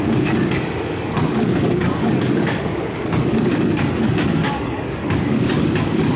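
Indian Railways express passenger coaches running past close by. The wheels rumble and clatter over the rail joints, the clatter coming in groups about every two seconds as each coach goes by.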